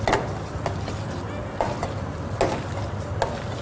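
Gloved hands mixing spiced minced lamb in a stainless steel bowl, with four sharp knocks roughly a second apart and fainter clicks between, over a steady low hum.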